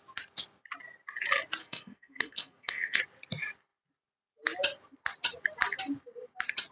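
Scissors snipping through hair: a quick run of short, crisp snips, several a second, pausing briefly a little past halfway.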